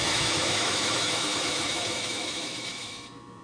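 Three-phase grinder-polisher with a buffing wheel and a wire brush wheel coasting down after being switched off from its first test run. Its whirring hiss and hum fade steadily and die out about three seconds in.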